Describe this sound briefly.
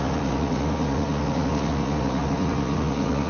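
Light plane's engine and propeller running steadily at full takeoff power during the takeoff roll, heard from inside the cockpit.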